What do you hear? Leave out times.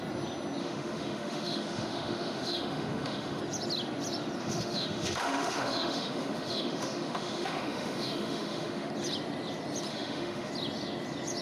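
CAF Urbos 3 tram standing at a stop with a steady electrical hum, over street ambience with birds chirping throughout.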